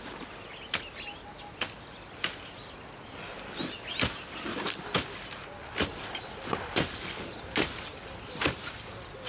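A series of sharp knocks or strikes: a few faint ones, then, from a little before halfway, louder ones about once a second. Faint bird chirps sound in the background.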